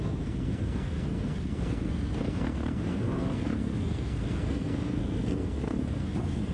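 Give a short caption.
Engines of a pack of sport motorcycles running at low speed as the group rolls out together, a loud, steady low sound throughout.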